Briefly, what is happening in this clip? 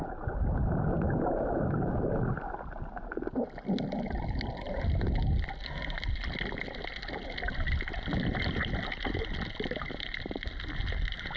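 Sea water gurgling and sloshing against the microphone of a camera at or below the surface while snorkeling.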